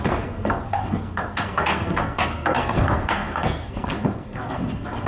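Table tennis rally: the ball clicking off the bats and the table many times in quick succession.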